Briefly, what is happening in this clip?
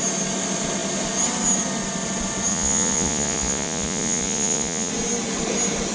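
DJI Mavic Pro quadcopter's propellers whining steadily in flight, the pitch wavering slightly up and down as the rotors change speed.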